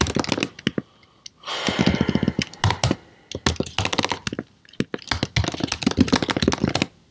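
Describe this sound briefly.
Typing on a computer keyboard: runs of quick keystrokes in several bursts with short pauses between them.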